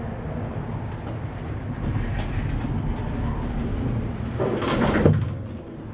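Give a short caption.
Aerial cable car gondola running along its haul rope, a steady rumble inside the cabin.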